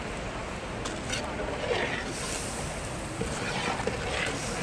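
Steady rushing noise, even and unbroken, with a few faint voice-like sounds over it.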